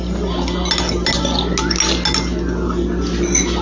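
Metal spoon and fork clinking and scraping against a plate of noodles while eating, with a quick run of sharp clinks between about one and two and a half seconds in.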